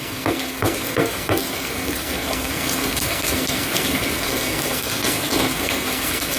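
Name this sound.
machete chopping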